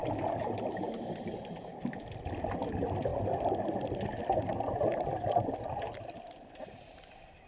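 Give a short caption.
Scuba exhaust bubbles pouring from a diver's regulator, recorded underwater.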